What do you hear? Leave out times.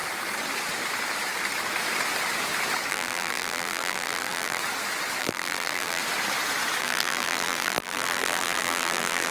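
Steady rushing of running water from a mountain stream or small waterfall.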